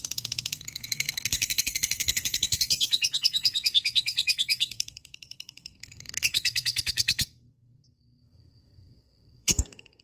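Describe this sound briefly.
Blue lovebird singing 'ngekek': long, very rapid, high-pitched chattering trills delivered in bouts with short pauses between them.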